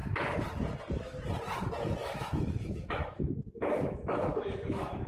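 Chalk writing on a chalkboard: a run of short scratching strokes and taps as a word is written out, about two a second, over a steady low background noise.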